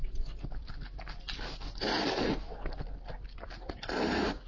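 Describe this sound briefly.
Close-miked noodles being slurped in three long, noisy pulls, with wet chewing and mouth clicks between them.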